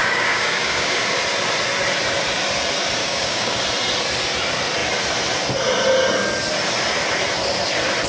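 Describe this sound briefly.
Vacuum cleaner running steadily with a thin high whine, its nozzle drawn over a puppy's thick fur.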